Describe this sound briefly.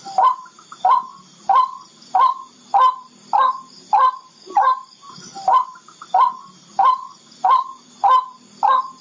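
Barred rail (tikling) calling.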